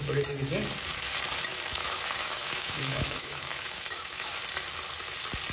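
Chopped ginger, garlic and green chillies sizzling steadily in hot oil in a metal kadhai. A metal spatula clicks and scrapes against the pan now and then as they are stirred.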